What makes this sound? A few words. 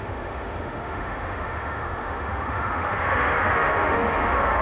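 aircraft engine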